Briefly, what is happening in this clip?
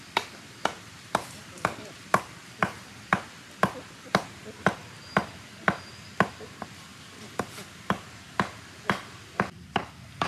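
Steady chopping with a blade.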